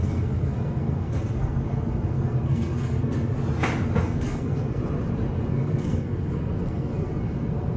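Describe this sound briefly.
Steady low rumble of a passenger elevator car travelling upward, with a few faint clicks.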